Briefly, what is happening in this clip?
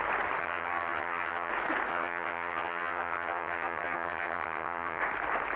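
Studio audience applauding.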